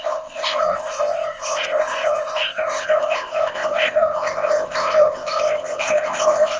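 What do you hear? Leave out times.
Beagles baying on a rabbit's trail.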